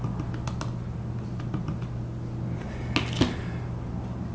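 Small metal blade tapping and scraping on freshly laid plastic filament, a scatter of light clicks, with a louder scrape and knock a little past three seconds in.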